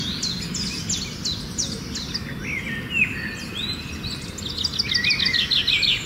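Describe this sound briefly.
Several birds singing together.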